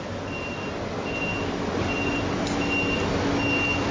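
A vehicle's backup alarm beeping steadily, a high beep a little more than once a second, over a steady engine rumble; a low hum joins about halfway through.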